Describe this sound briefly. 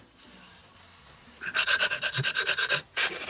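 Hand sanding a plywood edge with a sanding sleeve on a rod.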